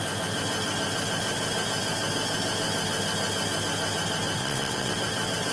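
Hoover Electron 1100 De Luxe front-loading washing machine running steadily during a suds-locked spin: a constant motor hum with a steady high whine over it.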